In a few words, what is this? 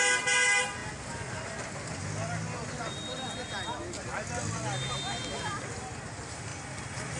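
vehicle horn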